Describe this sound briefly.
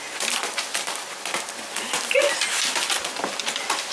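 Dogs' feet tapping and scuffling on a hardwood floor, with irregular clicks, as a small dachshund in soft dog boots and a larger dog move about together.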